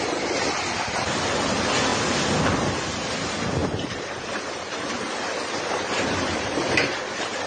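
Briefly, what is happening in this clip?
Typhoon wind and driving rain: a loud, continuous rush that surges and eases with the gusts, with wind buffeting the microphone.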